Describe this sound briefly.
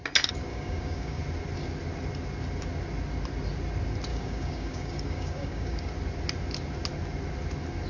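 Small metal parts clinking and jangling in the hands: a battery terminal clamp, nut and bolt and a pair of locking pliers handled on the top of a car battery, with scattered sharp clicks and taps and short runs of ringing metallic clinks.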